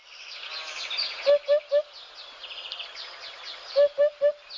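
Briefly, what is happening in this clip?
Background nature soundscape: small birds chirping.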